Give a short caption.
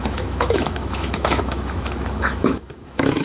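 Handling packaging: a cardboard box's flaps being opened and plastic-wrapped ingredients crinkling as they are lifted out, with scattered clicks and light knocks.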